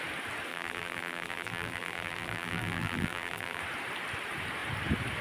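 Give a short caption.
Heavy tropical downpour, rain hissing steadily on a flooded road and wet grass.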